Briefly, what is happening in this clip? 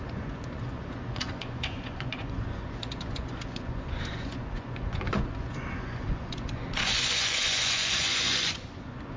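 Metal tools clinking against one another and the engine, over a steady low hum.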